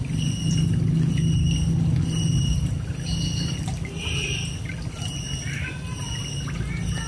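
Water running out of a stone culvert into a pool, a low steady rush. A faint high tone pulses on and off about twice a second over it.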